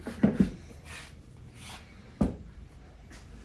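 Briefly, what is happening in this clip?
Knocks and clicks of a Masso touchscreen controller being handled and fitted onto its mount on a CNC machine.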